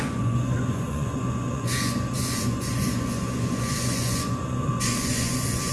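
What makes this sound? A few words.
dental equipment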